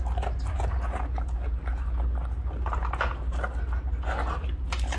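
A dog nudging a treat puzzle toy around on the floor: a run of short clicks and scrapes as its pieces shift, with one sharper knock about three seconds in.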